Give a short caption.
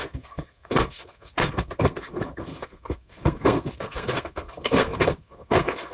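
Irregular knocks, clicks and scrapes as a painted wooden counter is handled and one-handed bar clamps are set and tightened across its frame, in bursts with short pauses between.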